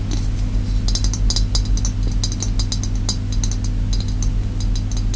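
Fingernails tapping and scratching lightly on a hard object, an irregular patter of small quick clicks, busiest a second or two in, over a steady low hum.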